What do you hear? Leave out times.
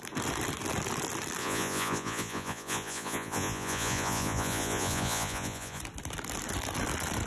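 Large plastic snack bag crinkling and rustling as gloved hands pull its sealed top apart.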